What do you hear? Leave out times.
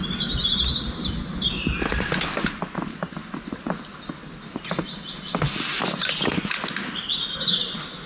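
Birds chirping and calling.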